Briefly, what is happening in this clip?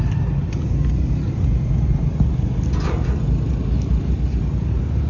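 Steady low rumble of roadside traffic, with a few light knocks as a knife cuts raw meat on a wooden chopping block.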